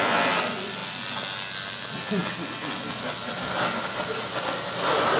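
Steady electrical buzz and hiss from a large Tesla coil energising the hall, with the buzz easing from about half a second in and coming back near the end.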